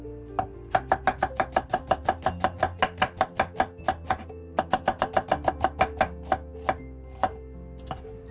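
Kitchen knife slicing an onion into thin strips on a wooden cutting board: quick, even chops of the blade hitting the board, about six a second, in two runs with a short break in the middle, then a few single chops near the end.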